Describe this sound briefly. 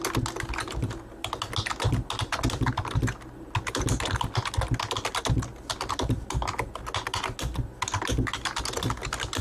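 Typing on a computer keyboard: runs of quick keystrokes with brief pauses between them.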